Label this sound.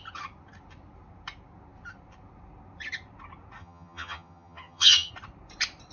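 budgie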